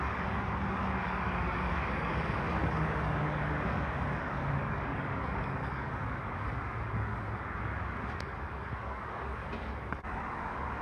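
C-Train light rail train, a Siemens-Duewag U2 car, pulling into the platform and braking to a stop. Its low hum slowly falls in pitch as it slows, over a steady rumble of wind and street noise. Two sharp clicks come near the end.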